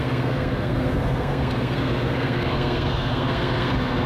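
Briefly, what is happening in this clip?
Metra commuter train's EMD F40PH-series diesel locomotive running with a steady, unchanging drone.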